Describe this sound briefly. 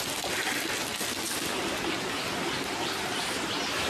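Fingers tearing and picking apart a charred grilled fish, a few short soft rustling tears over a steady outdoor background hiss.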